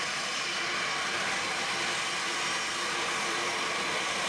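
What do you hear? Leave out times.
Four turbofan engines of a Boeing 747-400 at takeoff thrust, a steady loud jet noise through the takeoff roll and lift-off.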